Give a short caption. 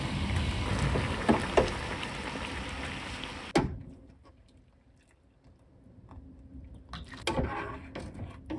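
A pot of water boiling on the hob while green garlic is stirred in it to blanch.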